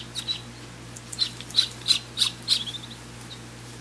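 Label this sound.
duckling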